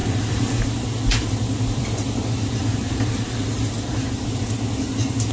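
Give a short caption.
Steady low hum.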